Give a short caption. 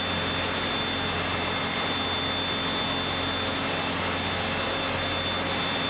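Hot-coiling spring machine and the plant around it running with steady, loud mechanical noise, a low hum and a thin high whine.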